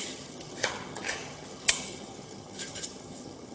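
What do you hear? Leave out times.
Felt-tip marker writing on a sheet of paper: faint scratchy strokes.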